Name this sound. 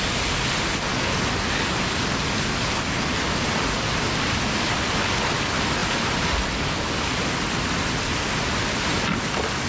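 river rapid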